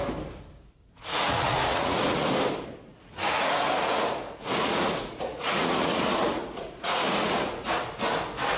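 Notched steel trowel scraping tile adhesive across a concrete floor: a run of rough scraping strokes, each about a second long, growing shorter and quicker near the end.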